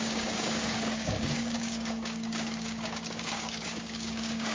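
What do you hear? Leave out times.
Garbage truck's hydraulic packer running with a steady hum while its blade crushes trash bags full of aluminium cans in the hopper, a dense crunching and crackling with knocks now and then.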